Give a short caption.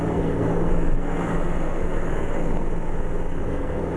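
1946 North American Navion's piston engine and propeller droning steadily in the cabin in flight, throttled back as the plane slows toward gear speed.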